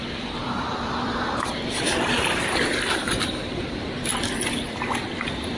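Water splashing and sloshing, with scattered short clicks and knocks over a steady rushing noise and a faint low hum, busiest from about one and a half seconds in.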